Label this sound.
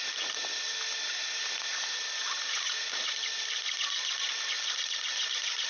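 hand file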